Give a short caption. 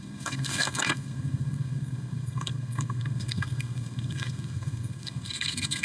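A stiff-bristled brush scrubbing caked dirt off a STIHL MS170C chainsaw's plastic housing and bar. It comes in stretches of scratchy scrubbing, broken by a few sharp clicks of the brush knocking against the saw.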